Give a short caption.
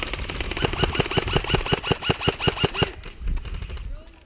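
Airsoft electric rifles firing full-auto.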